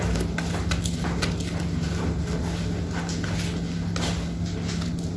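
Silicone spatula scraping cake batter out of a glass mixing bowl, making a run of soft, irregular clicks and scrapes against the glass, over a steady low hum.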